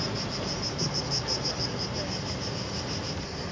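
Car driving slowly, heard from inside the cabin as a low, steady engine and tyre rumble, with insects, likely cicadas, in the pine trees outside giving a high, rapid, evenly pulsing buzz over it.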